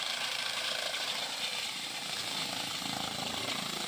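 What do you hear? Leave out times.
Helicopter descending to land, its rotor and turbine engine running steadily.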